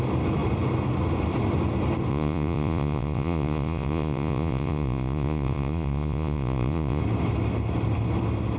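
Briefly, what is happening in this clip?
Dirt modified race car's V8 engine running at low, steady speed, heard from inside the cockpit, with the engines of the surrounding pack mixed in.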